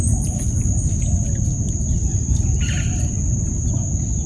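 An insect's steady, unbroken high-pitched trill, over a constant low rumble.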